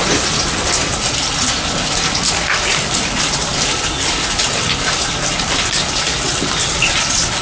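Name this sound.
stream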